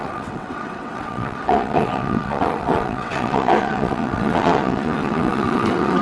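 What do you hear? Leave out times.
Birney streetcar 163 rolling in and passing close by: its steel wheels click and knock on the street rails, under a steady whine that grows louder as the car nears.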